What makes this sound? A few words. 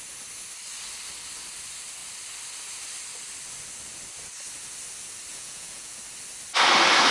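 gas torch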